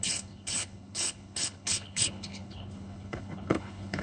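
A ratcheting wrench clicks in six quick bursts, about two or three a second, as it backs out a brake caliper slide pin bolt. A few lighter clicks follow near the end.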